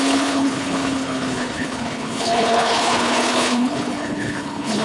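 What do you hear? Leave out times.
Porsche 996 GT3 Cup's 3.6-litre flat-six racing engine running hard. Its pitch climbs through the revs and drops back at each gear change, with several brief lifts off the throttle where the sound dips.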